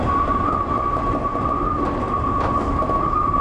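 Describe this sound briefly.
JR 201 series electric train running at speed, heard from the driver's cab: a steady rumble of wheels on rail with scattered rail-joint clicks.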